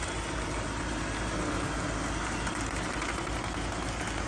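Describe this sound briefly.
iRobot Roomba 690 robot vacuum, fitted with Sharpie markers, driving over a paper sheet with its motor and brushes running steadily.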